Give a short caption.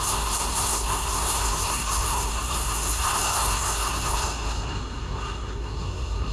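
Breville Oracle BES980 steam wand steaming and frothing milk in a stainless jug: loud hissing with fine crackling as air is drawn into the milk near the surface to make foam.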